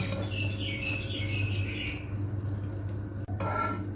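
Slotted nylon spatula tapping and scraping on a non-stick frying pan as pancakes are flipped. A high, wavering chirping sound runs through about the first two seconds, with a shorter one near the end, over a steady low hum.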